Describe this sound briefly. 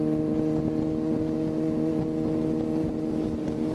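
Motorcycle engine heard from on the bike.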